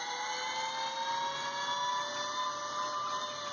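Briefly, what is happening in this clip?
Brushless DC motor of a home-built electric motorcycle whining under load on a roller dyno, with the rear tyre spinning on the roller.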